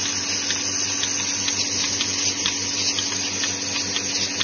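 Portable milking machine's electric dry vane vacuum pump running steadily: a constant hum under a loud, even high hiss as milk and air are drawn through the hoses into the bucket.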